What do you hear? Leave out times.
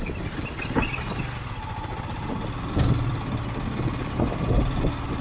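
Motorcycle riding a rough, broken mountain road: the engine's low, steady running, with scattered knocks and rattles from the bike over the uneven surface.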